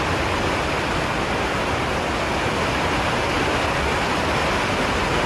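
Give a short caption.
Steady, even rushing noise with no change in level, like a fan or constant hiss.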